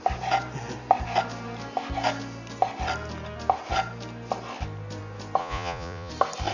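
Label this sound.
knife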